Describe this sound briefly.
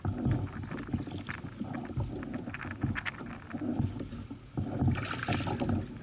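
Water slapping and lapping against a plastic sit-on-top kayak hull, with many small knocks and a few louder rushing bursts.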